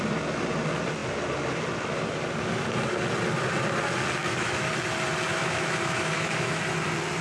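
Countertop blender motor running steadily, puréeing a thick soup.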